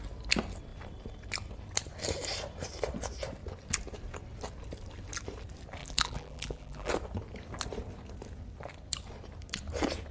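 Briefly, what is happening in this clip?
Close-miked eating: steady chewing with many sharp, crisp crunches and mouth clicks scattered irregularly throughout.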